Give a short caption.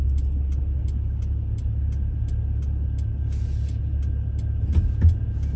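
Car idling at a standstill, a steady low engine rumble heard from inside the cabin, with a fast, even ticking through most of it.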